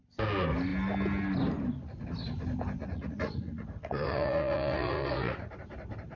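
Calves bawling: two long calls, the first falling in pitch, the second starting about three and a half seconds in.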